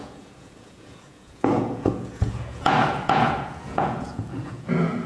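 Wooden rolling pin rolling out dough on a wooden board. After a quiet first second and a half comes a run of sharp wood-on-wood knocks, each followed by a rolling rumble.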